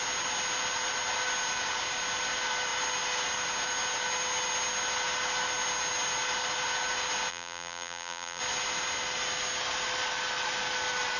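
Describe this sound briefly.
Bob's E3 desktop CNC router running steadily, its spindle motor giving a high whine over a constant rushing hiss as the V-bit carves star shapes into wood.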